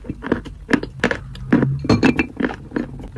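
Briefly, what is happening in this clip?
A person biting and chewing dry chalk close to the microphone.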